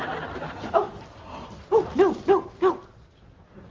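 Studio audience laughter dying away, then, about two seconds in, four short rising-and-falling vocal sounds in quick succession.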